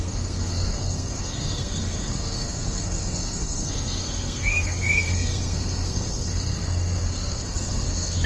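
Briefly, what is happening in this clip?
Steady high-pitched insect chorus.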